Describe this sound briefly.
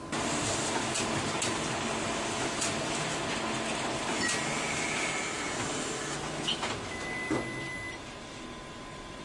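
Office multifunction photocopier running a copy cycle.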